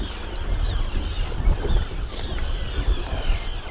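Loud, uneven low rumble of wind buffeting the microphone on an open boat on choppy water.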